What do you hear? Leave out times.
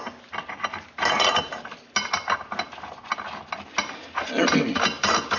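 Ratchet wrench clicking in repeated bursts as the nut is run down on a reassembled snowmobile primary clutch.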